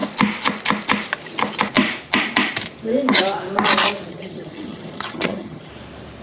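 Chef's knife chopping fresh cilantro on a plastic cutting board, quick even chops about five a second, then the blade scraping the chopped leaves together across the board.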